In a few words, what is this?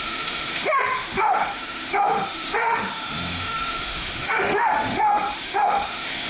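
dog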